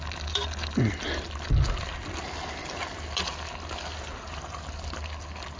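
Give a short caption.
Ground beef and vegetables sautéing in a cast-iron Dutch oven over charcoal briquettes, a steady sizzle while a metal spatula stirs them.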